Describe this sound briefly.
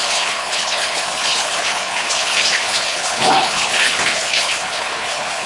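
Water from a handheld shower head running steadily, spraying onto a tiled floor and wall while it is left on to heat up.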